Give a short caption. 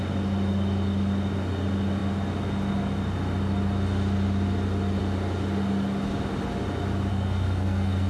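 Steady low electrical hum of machinery in a large wire-mesh and rebar workshop, with a faint high whine above it.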